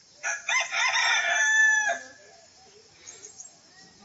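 A rooster crowing once, for about a second and a half, ending on a long held note.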